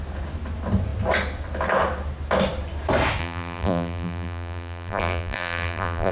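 Irregular light clicks and knocks from hands working on the parts of an office chair being repaired, the loudest about five and a half seconds in.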